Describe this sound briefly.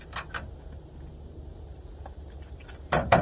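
Scattered knocks, clicks and a few louder thumps from handling at a pickup truck's tailgate and dog box, with a hound moving about.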